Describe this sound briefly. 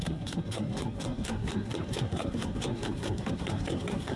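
A hand-held fan beaten rapidly over a campfire to fan the flames.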